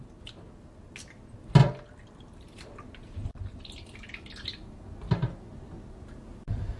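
Water dripping and trickling as pieces of wet pollock fillet are lifted out of soaking water into a metal mesh strainer, with two louder wet slaps about one and a half and five seconds in.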